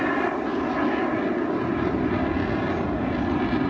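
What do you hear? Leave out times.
Fighter jet flying past overhead.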